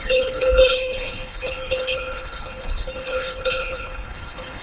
Cerezales del Condado, León, España - Taller MT bueyes